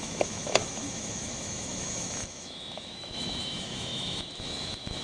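Wind rushing over the camcorder microphone, with a steady high-pitched whine that steps down in pitch about halfway through and two sharp clicks in the first second.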